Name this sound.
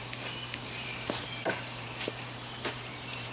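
screwdrivers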